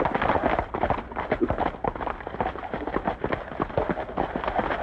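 Hoofbeats of several horses on a dirt trail: a dense, irregular clatter of many hooves.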